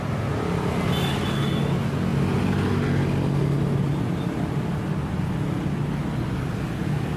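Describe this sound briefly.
Road traffic: cars passing close by, over a steady low engine hum.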